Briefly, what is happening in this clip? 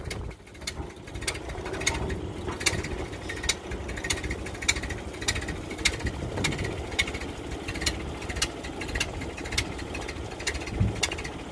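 Ford 8N tractor's gasoline four-cylinder engine running at a low, steady speed while the front loader is worked.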